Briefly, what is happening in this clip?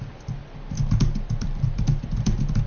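Typing on a computer keyboard.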